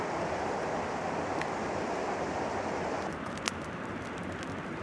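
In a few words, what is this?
wind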